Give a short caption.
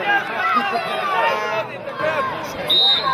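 Several men shouting and calling out at once during football play, their voices overlapping.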